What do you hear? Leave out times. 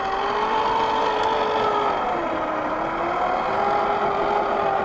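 Electric motor and gear drive of a radio-controlled RC4WD Gelande II Land Rover Defender 90 whining as it crawls, the pitch rising and falling with the throttle and getting louder as the truck comes close.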